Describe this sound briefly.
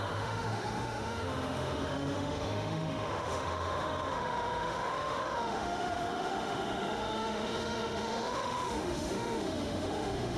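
Whine of small RC crawler trucks' electric motors and gearboxes as they climb over rock, the pitch stepping up and down again and again as the throttle is worked.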